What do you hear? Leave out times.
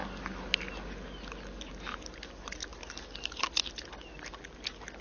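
Shiba Inu gnawing and crunching a stock-boiled chicken carcass: irregular sharp bone cracks and chewing.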